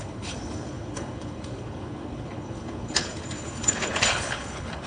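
Metal clinking and rattling, like hand tools or loose steel parts being handled: a few light clicks, then a cluster of ringing clinks about three seconds in, over a low steady hum.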